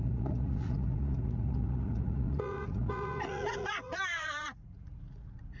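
Car engine running with a steady low rumble, then a car horn blares about two and a half seconds in and is held for over a second, while a person cries out over it.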